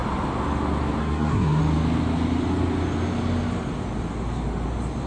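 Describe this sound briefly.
Road traffic.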